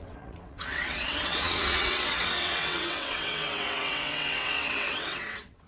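Battery-powered press tool crimping a MegaPress fitting onto black steel pipe. Its motor starts about a second in with a rising whine, runs at a steady pitch for about four seconds, rises briefly and then cuts off as the press cycle ends.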